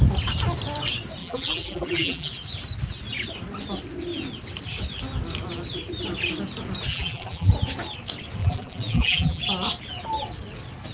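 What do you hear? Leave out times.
Aseel chickens clucking as they feed, over many short, high chirps.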